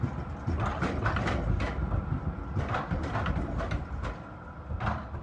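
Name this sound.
tram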